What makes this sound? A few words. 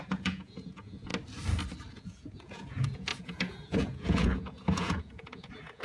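plastic fitting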